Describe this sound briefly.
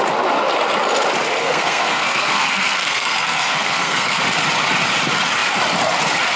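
3½-inch gauge live-steam model of a BR Standard Class 9F 2-10-0 running along its track, a steady mix of steam exhaust and small wheels on rail.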